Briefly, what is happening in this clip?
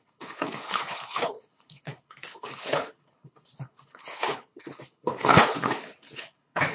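Trading card pack wrappers being torn open and crinkled, with cards shuffled in the hands: a run of irregular rustling and tearing noises with short pauses between them.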